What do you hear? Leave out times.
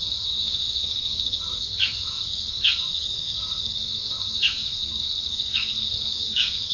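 Insects droning steadily on one high pitch.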